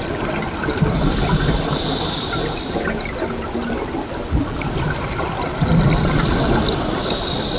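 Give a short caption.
Scuba diver breathing through a regulator underwater.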